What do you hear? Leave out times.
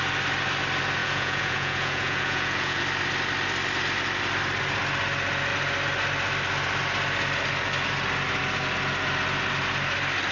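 Tractor engine running steadily at constant speed, driving a Maschio BC 160 rear-mounted shredder through the PTO.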